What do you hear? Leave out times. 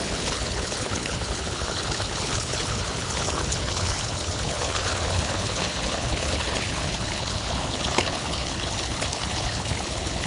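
Thin sheets of shore ice crackling and clinking as small waves move under them, with water trickling: a dense, steady fizz of tiny clicks.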